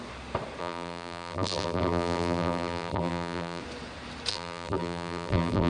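Distant fireworks shells bursting: a string of irregular booms, each trailing into a rumbling echo, coming quicker and louder toward the end.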